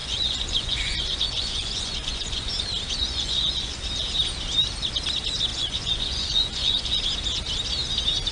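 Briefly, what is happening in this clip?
A flock of small songbirds feeding at a seed feeder, mainly Eurasian siskins and greenfinches with tits, twittering and chirping continuously. Several clear, short falling calls stand out over the chatter.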